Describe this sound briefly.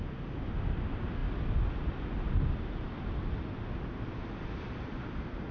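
Heavy ocean surf breaking and washing steadily, with wind gusting on the microphone in low rumbles now and then.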